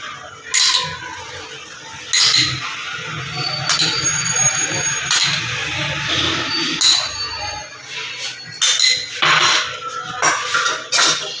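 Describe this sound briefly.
Metal spoon tapping against a metal cooking pot while biryani is layered.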